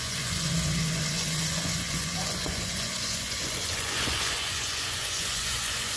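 Slices of venison heart frying in oil in a cast iron skillet, a steady sizzle.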